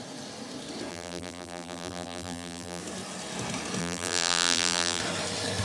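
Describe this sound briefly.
Model train running on the layout track.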